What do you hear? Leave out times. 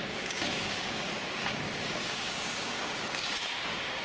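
Ice hockey in play: skates scraping on the ice, with scattered sharp clacks and knocks of sticks and puck.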